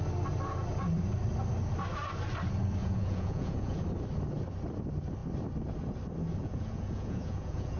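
Lobster boat's engine running steadily while the pot hauler pulls a trap line up over the davit block, with two brief higher squeaks about a half and two seconds in.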